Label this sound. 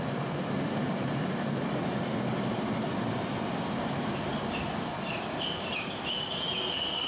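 tram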